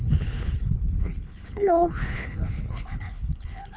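Wind rumbling on the microphone, with a child's frightened cry of "no, no" about two seconds in and more whimpering near the end.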